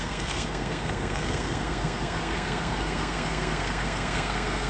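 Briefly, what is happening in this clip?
Ford F700 fire truck's engine idling steadily.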